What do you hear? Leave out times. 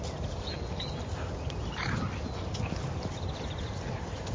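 Dogs play-fighting, with a few short, low noises from them over a quiet outdoor background.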